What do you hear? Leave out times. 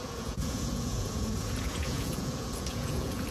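Honeybees from an aggressively defensive colony buzzing in flight, with soapy water being poured and splashing over the hive frames.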